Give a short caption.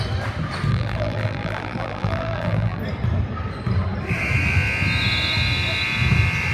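Basketball being dribbled on a hardwood gym floor amid players' and onlookers' voices, with the echo of a large hall.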